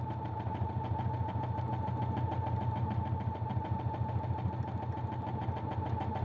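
Brother XR9550 computerized sewing machine running steadily at speed on a decorative stitch while the quilt sandwich is moved freely under the needle: a steady motor whine with rapid, even clicking of the needle.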